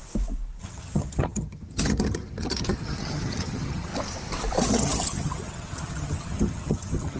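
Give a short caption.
Wind rumbling on the microphone over water lapping at a boat hull.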